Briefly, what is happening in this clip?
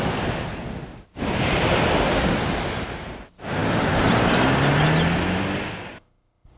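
Ocean surf.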